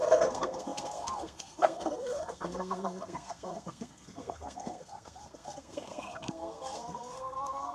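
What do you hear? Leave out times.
Domestic hens clucking as they forage. Two louder, drawn-out runs of calls stand out.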